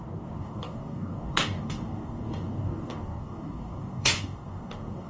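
Sharp clicks or knocks: two loud ones about two and a half seconds apart, with several fainter ticks scattered between them.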